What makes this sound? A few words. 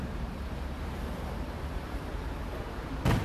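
firework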